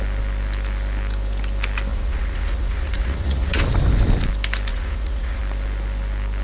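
Computer keyboard keys clicking in scattered clusters during typing, busiest about three to four seconds in, over a steady low electrical hum.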